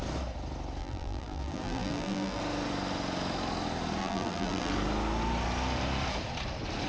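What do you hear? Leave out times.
1985 BMW R80G/S Paris-Dakar's air-cooled boxer twin engine running under way, heard from the saddle.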